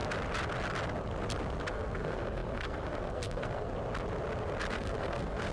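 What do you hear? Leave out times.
Constant loud wind noise buffeting the microphone of a camera riding on a road bicycle at race speed, with many small ticks scattered through it.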